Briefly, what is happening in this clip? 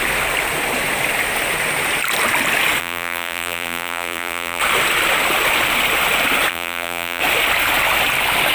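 Shallow stream flowing steadily over a stony bed.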